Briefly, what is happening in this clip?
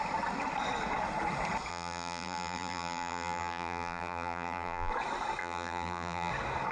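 Underwater ambience through a dive camera's housing: a steady hiss and crackle of rising scuba exhaust bubbles, with a few brief clicks.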